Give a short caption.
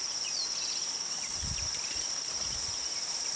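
Insects buzzing in a steady high-pitched drone, with faint short chirps scattered over it. A few brief crackling rustles come in.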